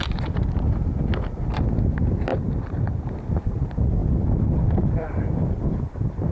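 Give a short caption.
Steady low wind rumble on an action camera's microphone aboard a small sailboat under sail.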